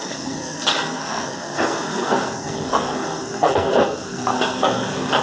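Corded electric dog clipper with a No. 7 blade running steadily as it shears a cocker spaniel's coat, with several short clicks and knocks scattered through.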